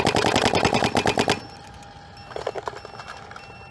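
Paintball marker firing a rapid string of paintballs, about nine shots a second, that stops about one and a half seconds in.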